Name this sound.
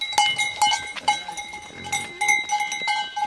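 goat bells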